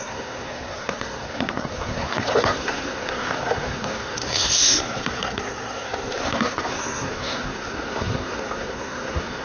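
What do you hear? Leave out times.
Steady hiss of a flowing river, broken now and then by small clicks and taps.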